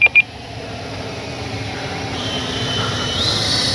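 A few quick radio-transmitter trim beeps at the start, then the Freewing Mirage 2000 V2's 80 mm, 12-blade electric ducted fan whining in flight. The whine steps up in pitch a little past three seconds in, and the sound slowly grows louder.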